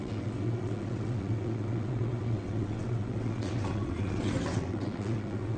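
A steady low hum, with a few light clinks of a metal spoon and tongs against a steel mixing bowl and a muffin tray about three and a half seconds in and near the end, as batter is scooped into cupcake liners.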